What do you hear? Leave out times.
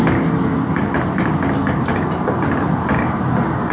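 A ladle stirring agar-agar mixture in a stainless steel pot, scraping and clinking against the pot's sides in irregular small clicks, over a steady low hiss.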